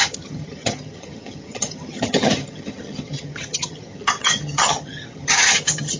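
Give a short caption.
Soapy dishes being rinsed by hand in a basin of clean water in a stainless steel sink: water splashing and dripping, with clinks and clatters of the dishes being handled and set down.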